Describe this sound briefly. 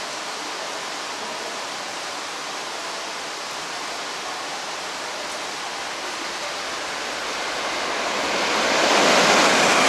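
E2 series Shinkansen trains passing at speed in heavy rain.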